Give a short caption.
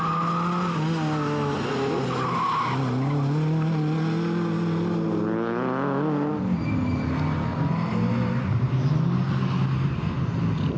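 Renault Clio II hatchback driven hard on a tarmac course: the engine revs up and drops back again and again through acceleration, gear changes and braking for the corners, with the tyres squealing at times.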